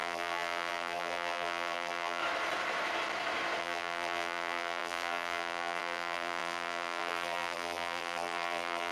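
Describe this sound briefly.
Interior of a single-deck bus under way, heard from a passenger seat: a steady drone of engine and running gear with several whining tones that slide in pitch now and then, and rattling of the body and fittings.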